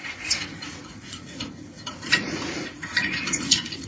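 Scattered light metallic clicks and ticks, a few at a time, from bolts and fittings being unscrewed on the heating plate of a PVC window welding machine.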